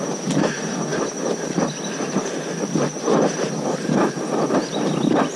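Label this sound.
footsteps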